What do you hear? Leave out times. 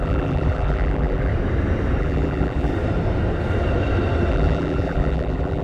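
Amtrak passenger train passing close by at a station platform.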